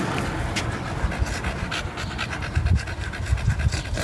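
Staffordshire bull terrier panting, faint, quick and even: a dog tired out from a walk.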